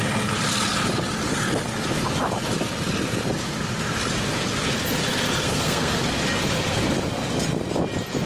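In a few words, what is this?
freight train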